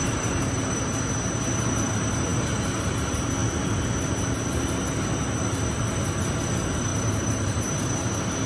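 Steady running noise of wire drawing machinery in a factory hall: a continuous low hum with a thin, high, steady whine above it, with no starts or stops.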